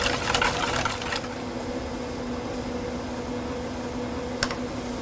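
Wire whisk beating a cream custard in a stainless steel bowl, rapid scraping strokes against the metal that stop about a second in. A steady low hum follows, with a single sharp click near the end.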